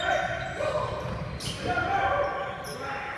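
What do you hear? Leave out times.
A basketball game on a hardwood court: the ball bouncing and players' voices, echoing in a large gym.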